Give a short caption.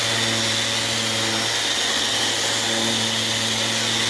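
Festool Rotex RO 150 eccentric (random-orbital) sander running steadily while sanding a clear acrylic block. It gives a continuous motor whine over a low hum, with a few middle tones that come and go as the pad is worked across the surface.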